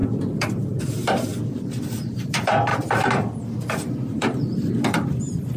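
Broom strokes sweeping dust and cobwebs off an old John Deere combine, about six separate short scraping sweeps, the loudest about two and a half seconds in.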